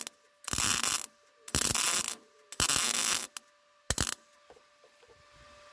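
MIG welder arc on sheet steel, welding a repair section into a car's door pillar in five short bursts about a second apart, the last one briefer. After the last burst only a faint steady hum remains.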